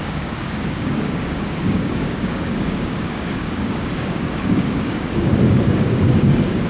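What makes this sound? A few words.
thunder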